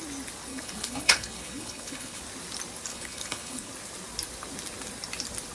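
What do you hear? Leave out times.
Salmon croquettes sizzling steadily as they shallow-fry in oil in a frying pan.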